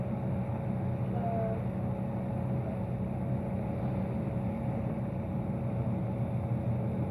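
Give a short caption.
Moving train heard from inside the carriage: a steady low rumble of running on the rails, with a faint steady hum above it.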